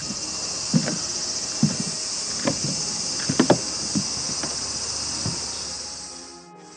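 A steady high-pitched chorus of cicadas in summer greenery, with a few scattered knocks that are footsteps on wooden decking. The sound fades in at the start and fades out near the end.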